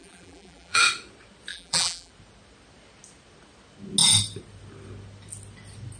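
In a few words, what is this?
spoon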